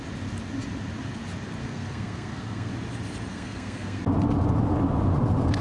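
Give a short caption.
Steady outdoor background hum.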